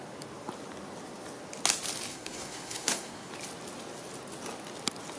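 A few short rustles and clicks over a faint steady background, the loudest about one and a half seconds in: young macaques shifting about and handling fruit and leaves as they eat.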